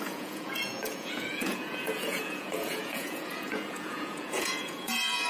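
A black spatula stirring and scraping thick minced-mutton kheema in a pressure cooker pot, with small knocks against the pot's side. Near the end a short, loud ringing tone comes in suddenly.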